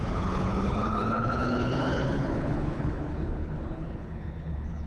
Soundscapes > Urban
20250312 JardinsMontbau Traffic Annoying
Montbau, Traffic, Annoying